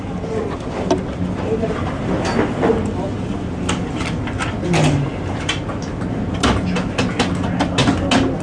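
Classroom room tone with scattered small clicks and taps, the sharpest about six and a half seconds in and a quick run of them around eight seconds, over a faint murmur of voices.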